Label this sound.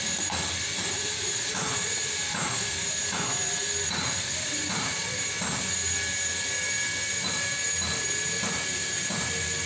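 machine hum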